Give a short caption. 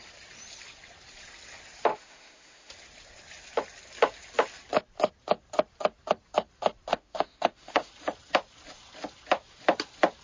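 Water pouring from a stone spring fountain's spout into its basin, a steady trickle and splash.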